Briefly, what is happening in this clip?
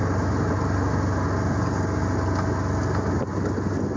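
Engine of the vehicle the filmer rides in, running steadily at low speed along a dirt track.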